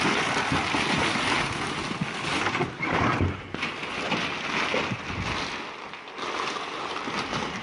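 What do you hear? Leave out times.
Irregular rustling and knocking of things being handled and shifted about in boxes and bags.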